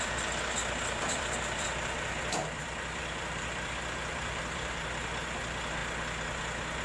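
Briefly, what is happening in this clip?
Truck engine idling steadily.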